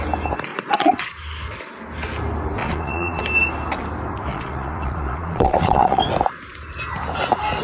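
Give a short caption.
Footsteps and phone handling noise as the phone is carried while walking over concrete and dirt, with scattered light clicks.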